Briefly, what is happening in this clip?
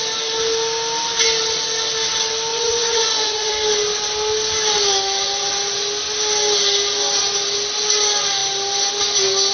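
Electric angle grinder driving a brush cutter blade on a long bar, running at high speed and cutting grass: a steady high whine with a bright hiss that wavers slightly in pitch as the blade takes the grass.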